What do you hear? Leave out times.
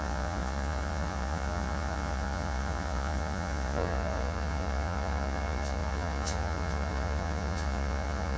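Laser cutting machine running: a steady low hum with an even whir over it, and a few faint ticks.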